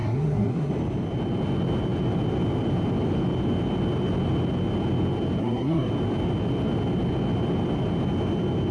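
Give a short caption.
Jet cabin noise of an Antonov An-158 in flight, heard from inside next to its wing-mounted Progress D-436-148 turbofan.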